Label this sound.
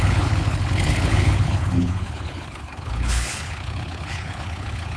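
dump truck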